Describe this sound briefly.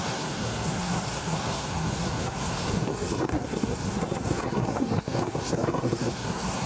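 Bombardier Global Express business jet's rear-mounted Rolls-Royce BR710 turbofans running steadily with the aircraft standing still: a loud, even rush of jet noise with a faint whine on top.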